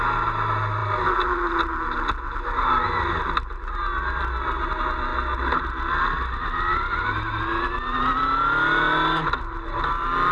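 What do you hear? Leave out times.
Motorcycle engine running while riding, recorded close to the engine, with wind and road noise. It cuts in abruptly after a moment of silence, and its pitch rises and falls with speed, broken briefly a few times.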